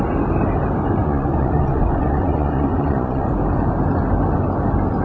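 A convoy of road sweeper trucks driving past on the road, a steady low rumble of truck engines and tyre noise.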